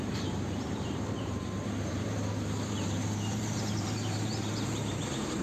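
Isuzu fuel tanker truck's diesel engine running with a steady low drone, together with road and tyre noise, as the truck drives past. Small birds chirp faintly in the background.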